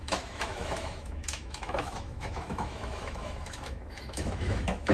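Handling noise from a small TV and its cables being pushed aside on a kitchen counter: a run of light plastic clicks, rattles and knocks, with a couple of heavier thumps near the end.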